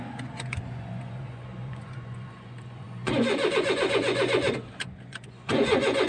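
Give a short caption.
Keys rattle in a Suzuki's ignition.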